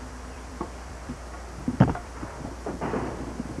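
A short click, then a sharp thump about two seconds in followed by scattered softer knocks and rustling, over a steady low electrical hum.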